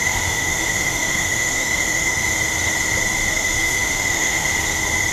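Steady chorus of crickets and other insects: a continuous shrill hum at two pitches, one high and one very high, unchanging throughout.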